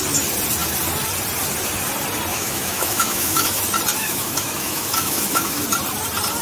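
A large egg omelette frying in oil in a wide pan, sizzling steadily, while a metal spatula scrapes and taps at the pan's edge.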